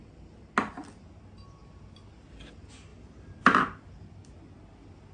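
Two sharp knocks of hard objects being handled or set down, about three seconds apart, each ringing briefly; the second is slightly louder. Faint light clicks come between them.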